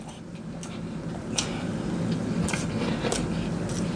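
Close-miked chewing of a mouthful of meatloaf with the mouth closed: a few soft, irregular wet mouth clicks over a faint steady hum.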